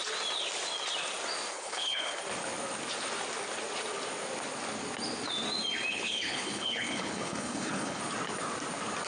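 Birds giving short whistled calls that drop in pitch, a couple about a second in and a cluster at about five to seven seconds, over a steady high-pitched insect drone. Scattered sharp ticks of water drops falling from the wet leaves of the plantation.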